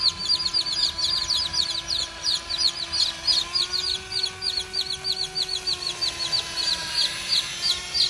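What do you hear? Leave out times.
Steady whine of a small electric motor, its pitch drifting a little, under a rapid train of short high chirps.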